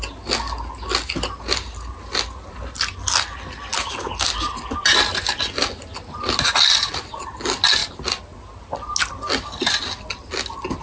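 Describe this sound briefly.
Close-miked chewing of crisp raw greens and papaya salad.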